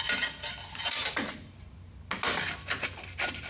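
Wooden boards being shoved in under a go-kart's engine plate: wood scraping and knocking against the metal, with several sharp clacks and a short lull about halfway.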